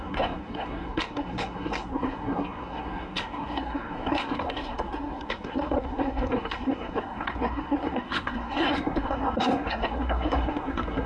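Close-miked wet chewing and lip smacking of a mouthful of braised meatball, a run of irregular sharp clicks and smacks.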